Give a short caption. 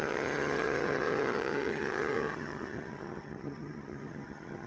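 Honda Sonic 125 motorcycle with a swapped-in 150cc single-cylinder engine at full throttle, its pitch climbing steeply and falling back several times as it accelerates and comes off the throttle. Wind buffets the microphone.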